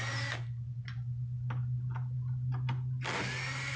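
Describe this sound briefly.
Cordless drill-driver backing screws out of a metal satellite dish turret housing.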